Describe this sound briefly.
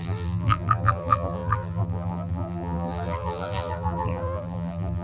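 A flock of chickens clucking continuously as they feed.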